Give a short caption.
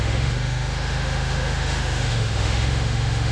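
Portable band sawmill's engine idling steadily.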